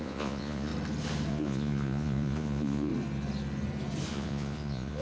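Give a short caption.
Electric pet hair clippers running with a steady hum as they shave a Maltese dog's long white coat down short.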